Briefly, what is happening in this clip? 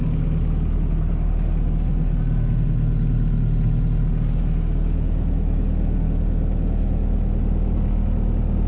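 New Holland L170 skid steer's diesel engine running steadily, heard from inside the cab as a low, even drone.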